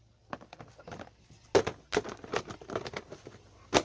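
Irregular handling noise: a run of sharp clicks and knocks, loudest a little under two seconds in and again just before the end, as the camera or the plastic slime containers are moved about.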